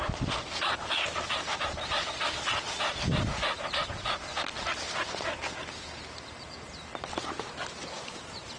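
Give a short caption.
Labrador–poodle mix puppy panting hard at close range while it plays, with irregular scuffling and rustling clicks. There are a few dull bumps against the microphone.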